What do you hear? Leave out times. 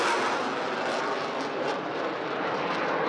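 F-22A Raptor's twin jet engines running on the runway.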